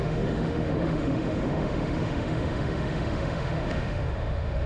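Aprilia Tuono V4 Factory's V4 engine running loud at fairly steady revs, heard from onboard the motorcycle on track.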